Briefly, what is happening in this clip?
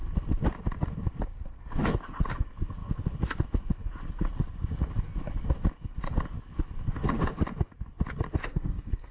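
Mountain bike rolling fast down a dry dirt trail: a steady rumble of tyres on dirt with frequent irregular knocks and rattles from the bike over bumps.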